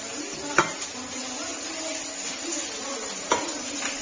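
A spoon stirring wet ceviche of diced raw fish, red onion and lime juice in a stainless steel bowl, with a few sharp clinks of the spoon against the bowl. The loudest clink comes about a second in. A steady hiss runs underneath.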